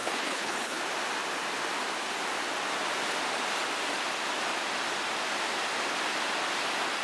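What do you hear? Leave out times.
River water rushing through whitewater rapids and over rocks, a steady, even roar.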